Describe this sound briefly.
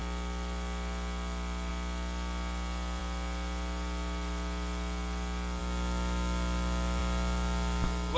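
Steady electrical mains hum, a buzz with many evenly spaced overtones over faint hiss, carried by the sound system.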